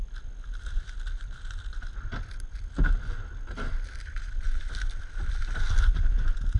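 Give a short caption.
Kayak paddle strokes on a small creek: irregular dips, splashes and drips of the blade in the water with the occasional knock, over a steady low rumble.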